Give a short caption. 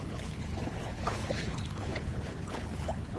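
Sailing yacht under sail: wind buffeting the microphone in a steady low rumble, with water rushing and splashing along the hull in scattered crackles.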